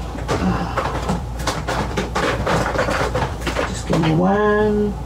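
Scattered light clicks and knocks of stamping supplies being handled and rummaged through, then a brief hummed voice near the end.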